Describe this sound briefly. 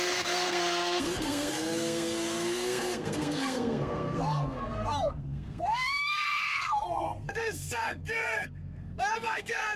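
Drift car's engine, its revs repeatedly climbing and dropping as the car slides through corners, with bursts of tyre squeal.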